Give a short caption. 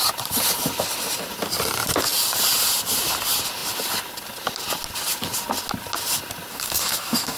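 Two kittens scrambling and play-fighting in and around felt boots on a carpet: rustling and scratching of paws and claws on felt, with many scattered sharp clicks.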